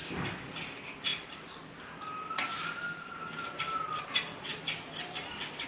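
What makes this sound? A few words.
scissors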